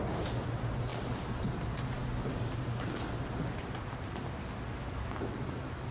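Steady rumbling room noise with a low hum, and a few light knocks of footsteps as people walk across the chancel.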